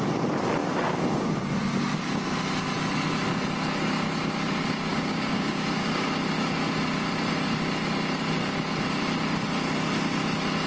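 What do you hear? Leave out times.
Supercharged jet boat engine running hard and steady at speed, with rushing water spray and wind.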